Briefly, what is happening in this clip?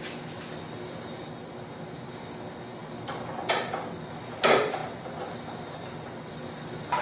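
Hand tools and a wooden dowel being handled at a steel bench vise.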